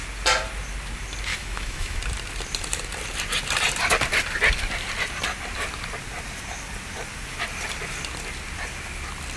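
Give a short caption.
Belgian Malinois puppies playing: panting and scuffling on dirt.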